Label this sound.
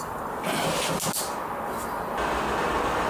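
clicks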